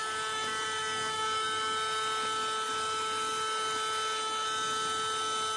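Shinexpro wired handheld car vacuum cleaner running with a steady high motor whine as its crevice nozzle sucks debris off a car dashboard. Just before the end the sound turns abruptly rougher and noisier, with a low hum underneath.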